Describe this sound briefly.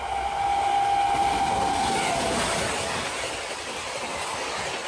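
Indian Railways electric express train passing at speed: a horn blast that drops in pitch as the locomotive goes by.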